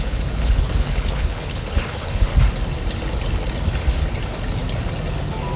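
Water trickling and pouring from a garden sphere fountain, a steady splashing over a low rumble, with a couple of dull thumps.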